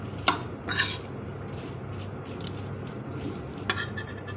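Steel spoon stirring chopped apples in a stainless steel bowl, clinking and scraping against the metal: a sharp clink about half a second in, a longer scrape around one second, and a couple of clinks near the end.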